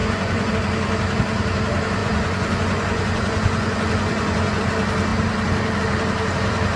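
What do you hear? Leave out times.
An engine idling steadily, a continuous droning hum.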